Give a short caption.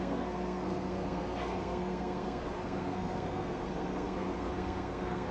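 Steady hum inside the driver's cab of an electric light rail train under way, with a few held tones over a low rumble.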